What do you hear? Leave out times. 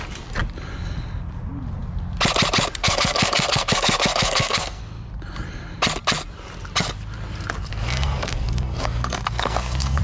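Airsoft electric rifle, a Krytac Trident MK2 SPR, firing.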